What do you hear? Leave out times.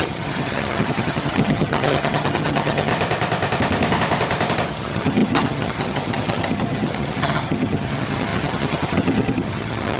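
Several machine guns firing at once, overlapping streams of full-automatic fire.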